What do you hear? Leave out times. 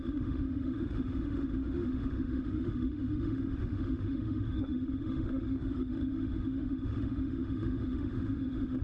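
Cruiser motorcycle running at steady highway speed, its engine drone holding an even pitch over a constant low rush of wind noise.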